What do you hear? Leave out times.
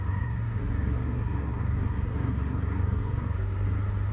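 ATV engine running steadily as the quad rides along a dirt trail.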